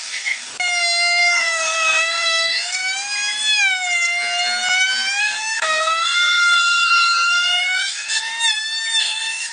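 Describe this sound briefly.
A high-speed electric power tool motor whining loudly.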